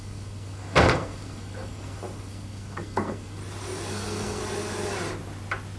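A cordless drill-driver whirs for about a second and a half near the end, driving a screw into the wooden cabinet at a door hinge. It is preceded by one sharp knock about a second in and a few light clicks.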